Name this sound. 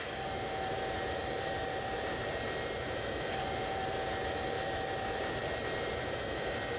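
machine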